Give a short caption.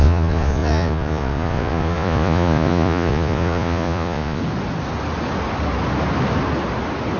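Blue Origin New Shepard booster's BE-3 hydrogen-fuelled rocket engine firing for its landing burn: a steady, noisy roar with deep rumble.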